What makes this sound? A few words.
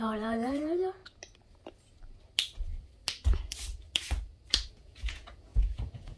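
handling noise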